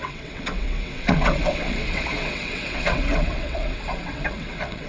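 Water lapping against an aluminium boat hull, with scattered light clicks and knocks from a fish and tackle being handled on board; the strongest knock comes about a second in.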